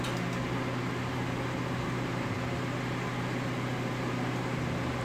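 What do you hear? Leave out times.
A steady machine hum.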